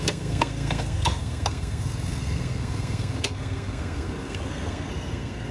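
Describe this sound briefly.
Metal spatula repeatedly scraping and clanking against a large steel wok as rice noodles are stir-fried, with sharp irregular knocks throughout. Behind it runs a steady low rumble.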